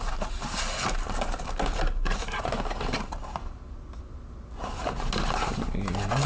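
Cardboard box flaps being pried open and torn by hand, with scratchy rustling, tearing and small clicks, easing off for a moment about three and a half seconds in before more rustling.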